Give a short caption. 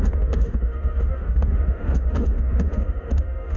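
Wind buffeting the microphone of a camera riding a mountain bike downhill, a loud steady rumble, with the bike and its tyres rattling and clattering over a rough dirt trail.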